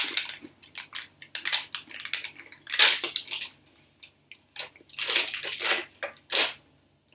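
Plastic snack wrapper crinkling and rustling in irregular bursts as it is handled and pulled open.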